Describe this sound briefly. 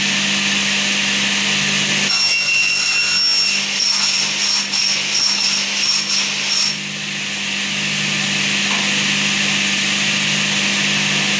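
Aluminium window profile being bent in a roller bending machine.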